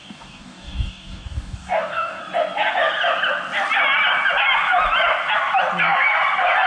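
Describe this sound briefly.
A pack of beagles baying on a rabbit's track, many voices overlapping.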